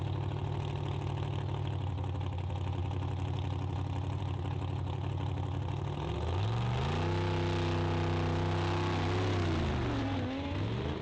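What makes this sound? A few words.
race car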